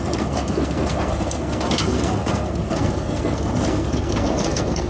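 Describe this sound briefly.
Farm tractor's diesel engine running steadily while pulling an onion lifter through the field.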